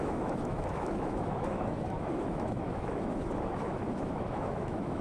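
Steady wind rumble on the microphone of a camera riding along on a mountain bike.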